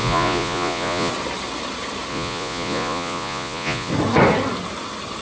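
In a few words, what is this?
cookie cutter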